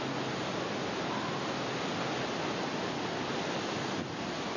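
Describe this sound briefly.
The steady rush of Niagara's Horseshoe Falls at close range, mixed with wind buffeting the microphone.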